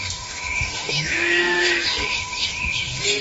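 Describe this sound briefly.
Ducklings peeping faintly and continually, many short high chirps overlapping.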